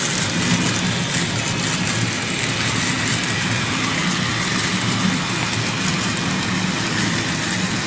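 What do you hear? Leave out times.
Diesel locomotive engine sound from the ESU LokSound decoder in an N scale ScaleTrains Tier 4 GEVO (GE ET44C4), playing from its small onboard speaker as the model pulls a long train of cars.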